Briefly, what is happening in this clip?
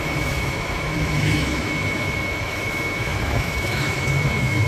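Motor scooter being ridden at steady speed along a street: engine and road noise with a thin, steady high whine that sags a little in pitch now and then.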